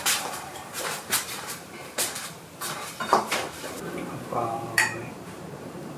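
Tableware clinking and knocking: a series of sharp clicks and taps from dishes and cutlery, with a short voice-like sound about four and a half seconds in.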